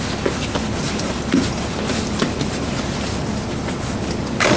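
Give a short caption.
Hands shaping soft rice-bran bread dough on flour-dusted baking parchment: the paper crinkles and rustles.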